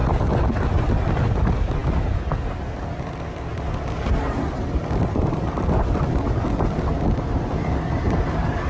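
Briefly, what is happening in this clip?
Road vehicle driving along at steady speed: the low hum of its engine and tyres, with wind buffeting the microphone and a couple of brief bumps.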